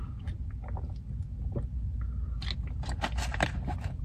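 A man drinking from a plastic water bottle: faint swallowing and mouth sounds, then a cluster of sharp crackles of the plastic bottle being handled about three seconds in, over a low steady hum.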